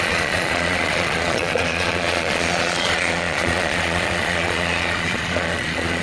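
Battery-powered TrackMaster toy engine running along plastic track: a steady motor whir with the rattle of its wheels, swelling slightly about two and a half seconds in.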